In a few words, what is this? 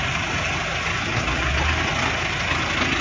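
truck engine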